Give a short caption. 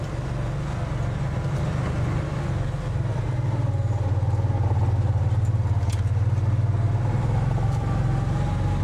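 ATV engine running steadily while the four-wheeler drives along, heard from aboard.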